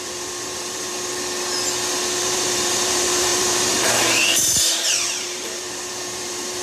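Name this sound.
miter saw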